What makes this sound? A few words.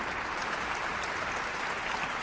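applause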